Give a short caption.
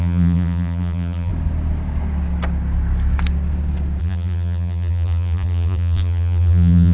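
1989 Dodge Caravan's turbocharged four-cylinder engine heard from inside the cabin.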